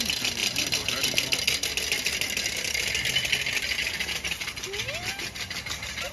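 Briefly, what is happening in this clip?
Night insects chirping in a dense, steady pulsing chorus.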